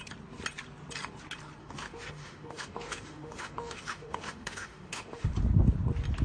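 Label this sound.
mortar and pestle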